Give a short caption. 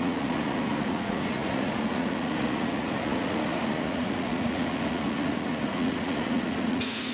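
Automatic cut-to-length line for stainless and galvanised steel sheet running: a steady mechanical noise with a low hum as the sheet feeds through the rollers and along the conveyor.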